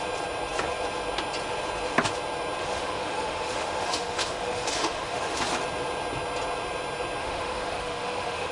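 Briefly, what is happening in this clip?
Steady whir and hum of a powered-up Boeing 777 flight deck, its avionics cooling fans and air supply running, with short clicks and ticks scattered through it.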